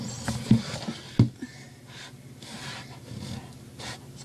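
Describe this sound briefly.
Handling noise from the recording device as it is moved and turned toward a screen: rubbing and rustling.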